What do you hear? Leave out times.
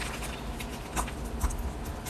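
Plastic packaging crinkling, with scattered light clicks and crackles, as a small metal CVD axle shaft is handled out of its bag and card backing.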